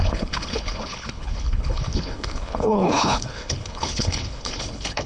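A landing net is lifted out of the water with a hooked perch and brought into a rowboat: water splashes and drips, and the net frame and the fish knock against the boat in a run of short clicks and taps. There is a brief splashy rush and a short vocal sound about three seconds in.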